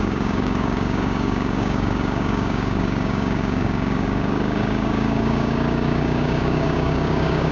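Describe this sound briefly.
Snowblower's small gasoline engine running steadily under load while the blower throws snow.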